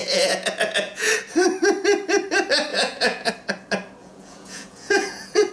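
A man laughing hard after a cheer, in a quick run of short "ha" bursts, about four a second, that dies away about three and a half seconds in. Two short chuckles follow near the end.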